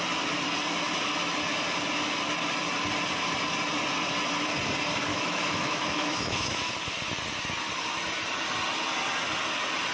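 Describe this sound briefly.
Band sawmill running steadily as a teak timber block is fed through the band saw blade.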